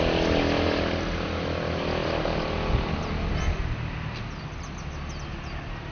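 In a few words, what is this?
aircraft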